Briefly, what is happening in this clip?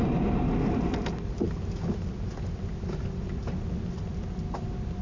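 Running noise inside a 583-series electric sleeper train, heard from a berth above a motor car's bogie: a steady rumble of wheels on rail with a faint steady hum.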